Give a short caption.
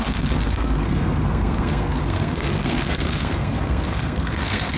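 Crunchy bead-filled slime coated in chunky glitter being squeezed and stretched by hand, giving a continuous crackle of many small crunching pops as the beads pop and grind.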